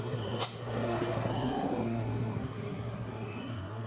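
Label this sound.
RC airplane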